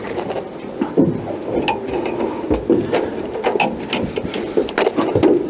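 Scattered light clicks and knocks of footsteps and fishing gear against an aluminium boat hull, with two sharper knocks a little after four and a half seconds in.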